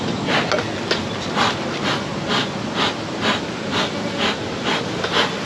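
Honeybees buzzing steadily around an opened hive. Two sharp knocks in the first second come as the hive lid comes off, and a soft swishing repeats about twice a second.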